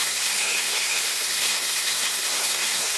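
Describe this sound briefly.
Steady splashing hiss of a small waterfall.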